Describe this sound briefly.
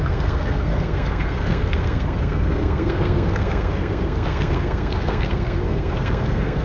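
Water lapping and trickling in small irregular splashes over a low steady rumble from a passing ship.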